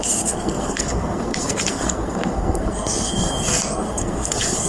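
A sheet of origami paper being folded and creased by hand: faint, scattered paper crackles and rustles.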